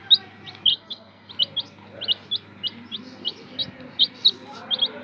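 Domestic chicken chicks peeping: a steady string of short, high, upward-sliding peeps, about four a second, from several chicks.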